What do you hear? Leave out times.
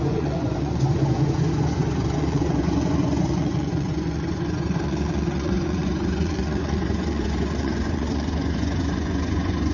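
Diesel locomotive engine running, a loud, continuous low drone.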